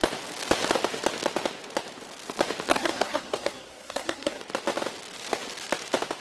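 Zeus Fireworks 'Phoenix Rising' 100-shot barrage cake firing: rapid sharp pops of shots going off, several a second, over dense crackling from the corkscrew tails and bursts.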